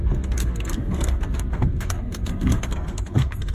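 Heavy rain drumming on a moving car's roof and windshield, a dense, irregular patter over the low rumble of the car on a wet road.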